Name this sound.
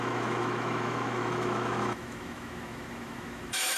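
shop vacuum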